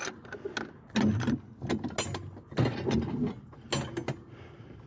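A series of knocks and rattles, about four loud ones spread out with lighter ones between, as of metal gear being handled or moved about.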